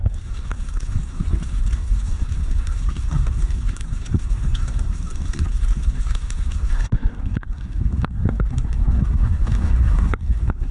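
Underwater sound picked up through a camera's waterproof housing: a steady low rumble of water, with scattered sharp clicks and crackles from the reef that grow busier in the second half.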